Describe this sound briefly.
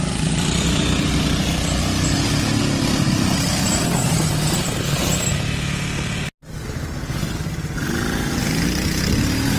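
Small youth quad's engine running and revving, its pitch rising and falling as it is ridden over sand mounds.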